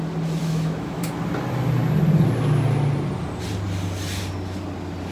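A low, steady motor-like hum that holds one pitch, wavers, then drops to a lower pitch and holds there, with a single light click about half a second in.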